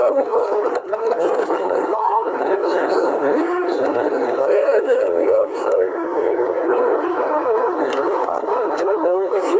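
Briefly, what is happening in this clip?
Indistinct, muffled talking heard through a thin, tinny recording, with no words that can be made out.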